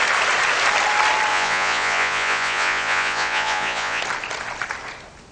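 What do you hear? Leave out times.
Audience applauding.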